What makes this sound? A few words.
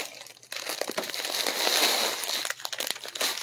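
plastic bag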